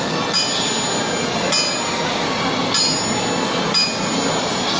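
Something metal, bell-like, struck about once a second, five times in a row, each strike ringing briefly with a bright, high tone, over steady background noise.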